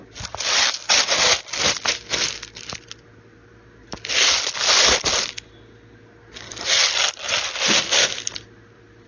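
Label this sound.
rustling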